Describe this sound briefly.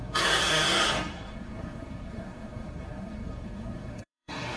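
Vehicle horns honking over a steady low engine hum: a fainter long honk.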